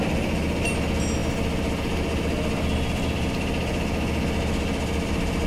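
Steady low mechanical hum of a running machine, even and unbroken throughout.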